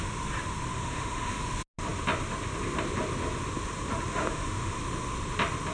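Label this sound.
pipe handling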